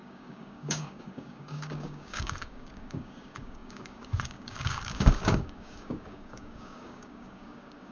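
Scattered clicks, knocks and rustles from a person moving about at a desk and settling into a chair, with a cluster of louder thumps about five seconds in.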